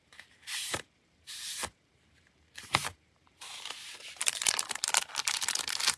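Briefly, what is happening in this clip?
Sheets of printed paper and card stock being handled and shuffled: irregular rustling, sliding and light tapping in short bursts with brief pauses between.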